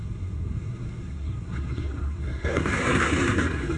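A sliding screen door being rolled open. It starts with a click about two-thirds of the way in, then about a second of rolling scrape along its track, over a steady low background rumble.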